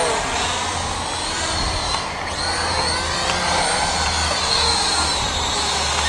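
Syma X8W quadcopter's motors and propellers whining, the pitch gliding up and down as it spins and manoeuvres in high-rate mode.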